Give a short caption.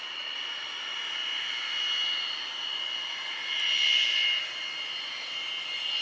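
Twin Pratt & Whitney J52 turbojets of a Grumman EA-6B Prowler taxiing: a steady high-pitched whine over a jet rush.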